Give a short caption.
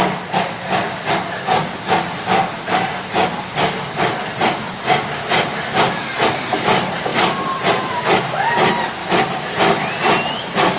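Steam locomotive working slowly.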